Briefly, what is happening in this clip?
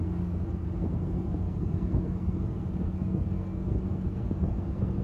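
A 2006 Jeep Wrangler's 4.0-litre inline-six, its exhaust cut to make it louder, drones steadily while cruising at highway speed around 2,000 rpm, heard from inside the cab with tyre and wind noise under it.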